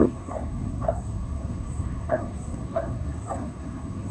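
A dog barking: about five short barks, half a second to a second apart, after a brief noisy burst at the very start.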